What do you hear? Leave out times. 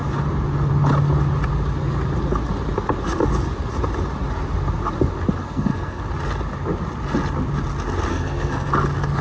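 Cardboard box being opened and a plastic-wrapped brake rotor lifted out: scattered rustles, crinkles and light knocks.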